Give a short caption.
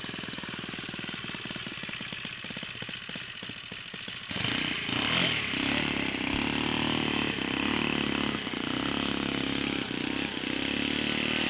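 Laser 80 four-stroke glow engine on a large model Fokker Eindecker running.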